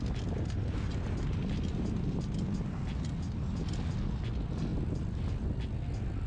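Wind buffeting a moving camera's microphone as it tracks alongside a bike, with rolling noise from bicycle tyres on asphalt: a steady low rumble with scattered clicks.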